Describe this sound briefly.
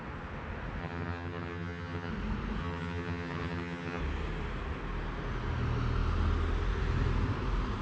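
Street traffic noise: a steady hum of road sound.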